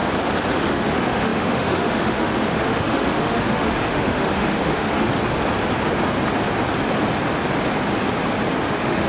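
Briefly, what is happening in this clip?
Heavy rain falling steadily, a dense, even hiss with no separate drops or thunder standing out.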